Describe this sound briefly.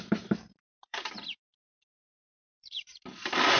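Long-handled garden tool working soil in a flowerbed: a quick run of knocks.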